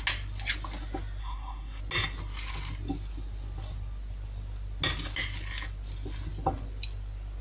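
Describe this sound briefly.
Two metal spoons tossing a salad in a ceramic bowl: irregular sharp clinks of spoon against bowl, a few close together, with the soft rustle of lettuce and vegetables between them.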